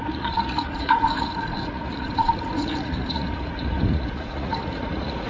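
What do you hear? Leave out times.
Wind and road rumble picked up by a bicycle-mounted action camera while riding, with a few light rattles and a faint steady high tone over it.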